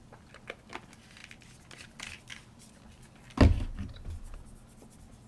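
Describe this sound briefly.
Plastic craft bottles and caps handled on a wooden tabletop: scattered light clicks and taps.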